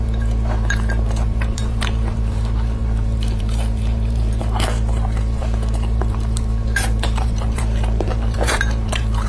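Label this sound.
chopsticks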